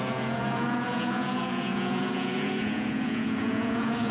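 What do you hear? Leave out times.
A pack of GT race cars accelerating out of a slow corner, one after another. Their engine notes overlap and rise in pitch again and again as each car pulls up through the gears.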